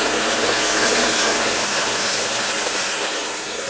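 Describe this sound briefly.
Ocean surf breaking on a beach.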